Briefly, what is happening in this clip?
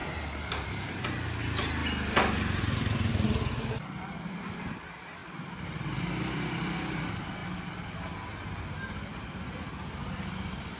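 Street ambience with motor scooter engines running and passing.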